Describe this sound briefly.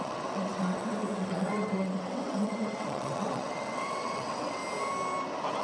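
Sound module of a radio-controlled Zettelmeyer model wheel loader: an imitation diesel engine running.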